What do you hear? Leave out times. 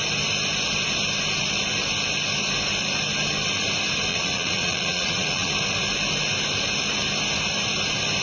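Hermetic refrigerator compressor, rigged as an air compressor, running steadily: a steady hum with a hiss above it as it pumps air into an R22 refrigerant cylinder and the pressure slowly builds.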